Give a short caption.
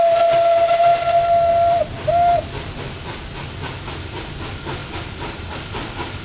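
Steam locomotive 423.0145 (ČSD class 423.0 'velký bejček') working a freight train, its exhaust beating in a rapid even rhythm.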